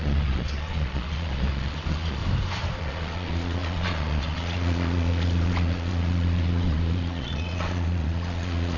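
Passenger ferry's engine droning steadily in a low hum, heard from the open deck, with wind and water noise over it; a second, higher note joins about two and a half seconds in.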